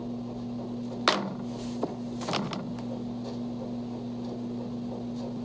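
A steady low hum with a few sharp clicks, the loudest about a second in.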